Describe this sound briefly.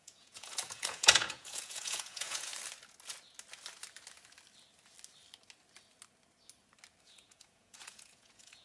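Plastic wrapping of a packet of ladyfinger biscuits being handled and opened, crinkling in bursts.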